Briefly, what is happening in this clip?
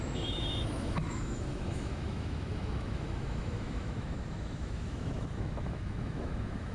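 Road traffic on a busy street: motor vehicles running and passing, over a steady low rumble.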